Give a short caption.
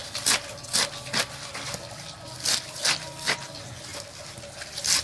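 A kitchen knife chopping through a pile of crisp leafy greens on a metal tray.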